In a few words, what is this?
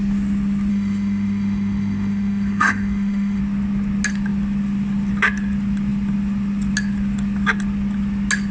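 stirring rod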